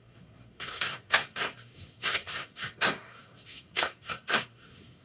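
Oracle cards being shuffled and handled by hand: an irregular run of short, crisp papery snaps and rustles starting about a second in and stopping near the end.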